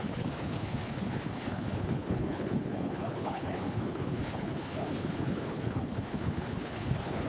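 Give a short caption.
Ocean surf washing in, with wind blowing on the microphone: a steady, unbroken rushing noise.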